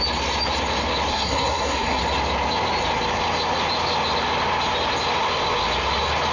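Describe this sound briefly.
Crawler bulldozer at work: steel tracks squealing and clanking over a continuous din, with the diesel engine's low note shifting up and down several times as it loads and eases off.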